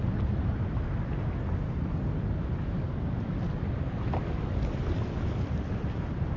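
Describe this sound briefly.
Steady rush of turbulent tailwater churning below a dam spillway, mixed with wind buffeting the microphone.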